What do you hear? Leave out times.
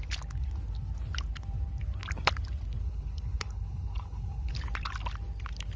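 A hand sloshing and groping in a shallow pool of muddy water and feeling into an eel burrow.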